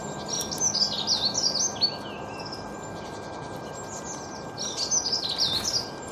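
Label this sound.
songbird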